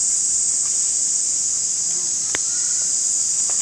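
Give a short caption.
Steady high-pitched drone of an insect chorus, unbroken throughout.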